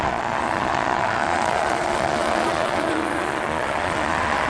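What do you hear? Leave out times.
Road traffic on a main road: cars driving past with tyre and engine noise that swells and fades as each one approaches and goes by. There is a brief high hiss late on.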